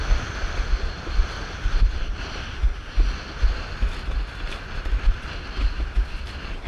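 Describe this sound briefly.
Wind buffeting an action camera's microphone in heavy, uneven low gusts, over a steady rushing hiss of a windsurf board planing through choppy water.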